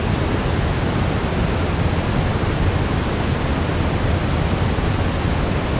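Steady, even hiss of background noise with nothing distinct in it; no motorcycle engine stands out.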